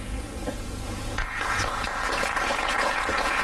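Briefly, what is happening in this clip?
Snooker shot.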